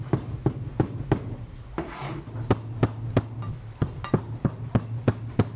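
A cleaver chopping meat on a board: steady strikes about three a second, with a short break about one and a half seconds in. A low steady hum runs underneath.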